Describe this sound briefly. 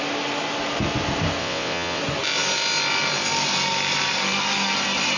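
Bosch table saw switched on.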